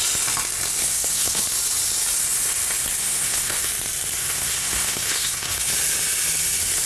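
Pieces of cod fillet searing in hot oil in a nonstick frying pan over high heat: a steady, loud sizzle with scattered spitting pops as the fish browns. The sizzle drops away suddenly shortly before the end.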